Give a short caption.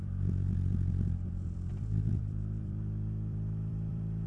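BMW R nineT boxer-twin motorcycle engine and Akrapovic exhaust running on the move. The engine note slowly falls and rises as the bike slows and speeds up, with several short louder spells.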